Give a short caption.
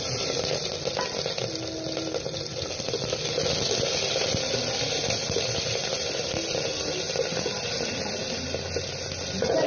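Sliced onions and whole spices sizzling in hot oil in an aluminium pressure cooker, with a ladle stirring and clicking against the metal pot.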